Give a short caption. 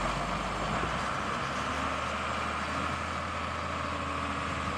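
Detroit six-cylinder turbo diesel engine of a Case 1085B Cruz Air wheel excavator running.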